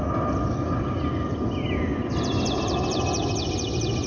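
Airbus A320 passing overhead: a steady whistle from the wing's fuel over-pressure protector (FOPP) cavities over a low jet rumble. About two seconds in, a small bird sings a fast, high trill for about two seconds, louder than the jet.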